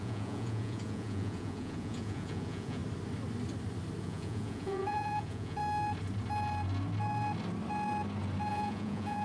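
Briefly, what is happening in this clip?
Engine of a Type 94 beach minelayer vehicle running, its pitch rising and falling as it manoeuvres.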